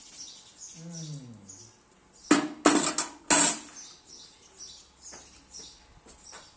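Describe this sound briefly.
Small birds chirping over and over, high and short.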